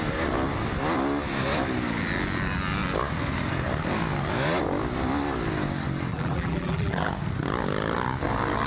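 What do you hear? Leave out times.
Dirt bike engine heard close up from the bike, its revs rising and falling again and again through throttle changes and shifts, over steady wind noise on the microphone.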